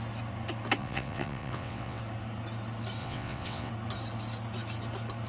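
Wire whisk beating a liquid egg mixture in a stainless steel bowl, the wires scraping and clicking irregularly against the metal. A steady low hum runs underneath.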